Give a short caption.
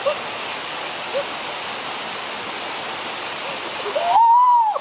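Waterfall rushing steadily into a rocky pool.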